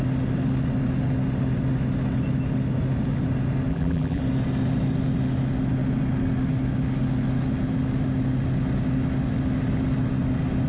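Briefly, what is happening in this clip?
Light aircraft's engine and propeller droning steadily, heard from inside the cabin in flight: a constant low hum over a hiss of rushing air.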